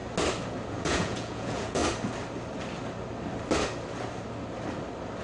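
Rubber playground ball bouncing on a hard floor: four sharp thumps at uneven intervals over a steady low hum, with a fainter knock near the end.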